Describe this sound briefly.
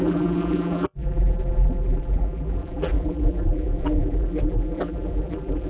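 A car engine running steadily nearby, a low rumble with a steady hum.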